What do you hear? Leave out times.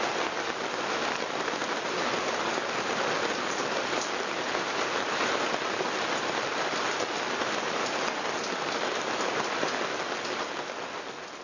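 Heavy rain falling steadily.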